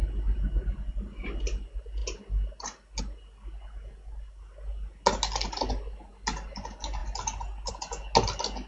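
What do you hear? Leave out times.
Typing on a computer keyboard: runs of rapid keystrokes broken by short pauses.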